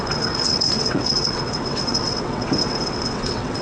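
Fingers scratching a cat's fur, a crackly rustling in short bursts, busiest in the first half.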